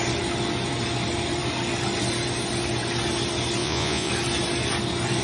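Microbubble pet bath running: its pump gives a steady hum with one constant tone over the rush of water circulating in the tub.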